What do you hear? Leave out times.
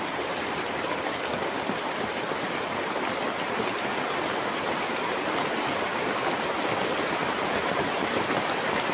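Heavy rain falling steadily, heard from under a tarpaulin shelter: an even hiss with scattered sharper drop taps.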